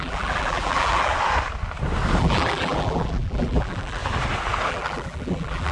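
Wind buffeting the microphone of a camera moving downhill on skis, with the hiss of skis on snow swelling and fading about every second and a half as the skier turns.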